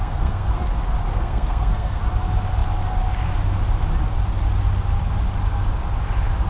Tempelhofer Feld, Berlin, Deutschland - November ambience at the poplar trees
place revisited in November
Berlin, Germany, November 2016